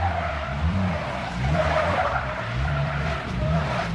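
Three-wheeled Polaris Slingshot doing donuts: its rear tyre squeals on the asphalt while the engine revs up and down several times.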